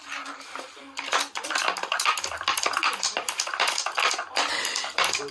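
Plastic dog puzzle feeder clattering as a dog paws and noses its stacked pieces, a quick irregular run of clicks and knocks that starts about a second in.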